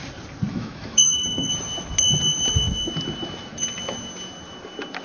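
A small metal bell is struck three times, each strike ringing on in a clear high tone, over dull footsteps on wooden decking.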